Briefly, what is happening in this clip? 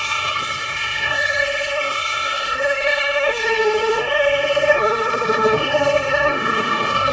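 Vehicle noise swells as emergency vehicles approach.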